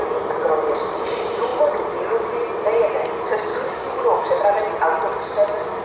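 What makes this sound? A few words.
electric train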